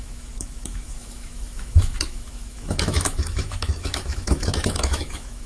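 Computer keyboard being typed on: a few scattered keystroke clicks and a sharper knock about one and a half seconds in, then a fast run of keystrokes for about two and a half seconds as a phrase is typed.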